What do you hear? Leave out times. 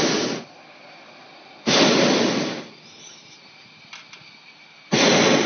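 Hot air balloon's propane burner firing in four blasts, each starting abruptly.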